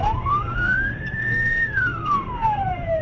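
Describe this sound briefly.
Police car siren wailing.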